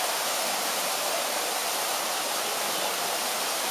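Running water rushing steadily, an even hiss that does not change.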